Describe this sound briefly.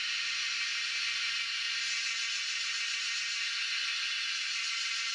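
A steady, loud hiss.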